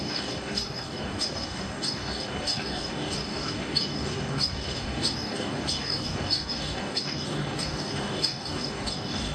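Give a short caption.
Sugarcane juice machine running.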